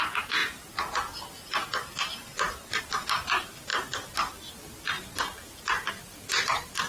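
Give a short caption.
Chalk writing on a chalkboard.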